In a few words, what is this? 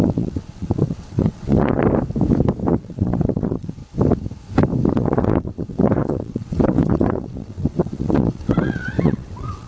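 footsteps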